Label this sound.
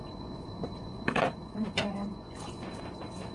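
wooden spoon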